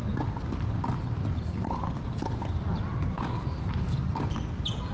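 Tennis rally on a hard court: sharp pops of balls struck by rackets and bouncing, roughly one every second, over a steady low rumble.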